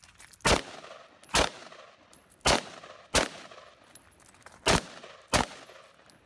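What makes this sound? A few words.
pistol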